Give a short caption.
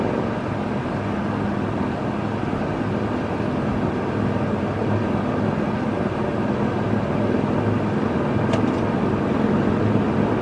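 Several motorcycles cruising together at highway speed: a steady drone of their engines mixed with wind and road noise.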